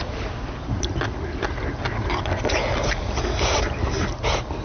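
Eating at a cast-iron pot-lid grill: chewing, with metal utensils scraping and clicking on the lid at irregular moments over a steady low hum.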